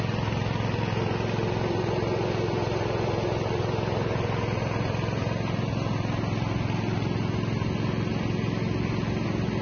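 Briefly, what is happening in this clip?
Engine-driven Carlton rice milling machine running steadily under load, hulling and milling paddy into white rice. The machine noise is even and unchanging.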